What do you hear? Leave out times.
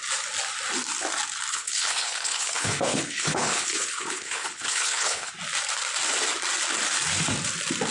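Clear plastic wrapping crinkling and rustling as it is pulled off a boxed watch case by hand, with a few light knocks as the box is handled.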